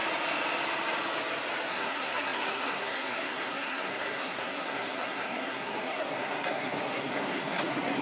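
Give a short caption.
Deutz-Fahr 9340 TTV tractor's 7.8-litre six-cylinder turbo diesel running steadily while pulling a tillage disc, heard around the cab.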